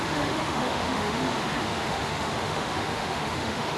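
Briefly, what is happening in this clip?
Steady rain falling, an even, unbroken hiss.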